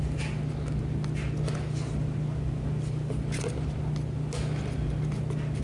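A spoon stirring a thick glue-and-detergent slime mixture in a plastic bowl, with a few light clicks and scrapes against the bowl, over a steady low hum.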